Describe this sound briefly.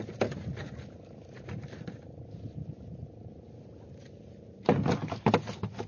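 Irregular clicks and knocks of a caught giant trevally being unhooked and handled in a small fibreglass boat, over a steady low rumble.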